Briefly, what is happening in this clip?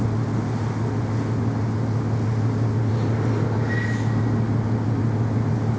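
A steady, low engine hum with a fast, even throb.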